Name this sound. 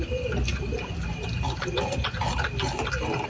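porcupine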